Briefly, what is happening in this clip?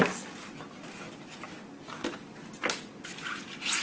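A cardboard pistol box being handled and opened by hand: the lid lifted and the box and its foam insert rustling, scraping and knocking in a few short, sharp sounds.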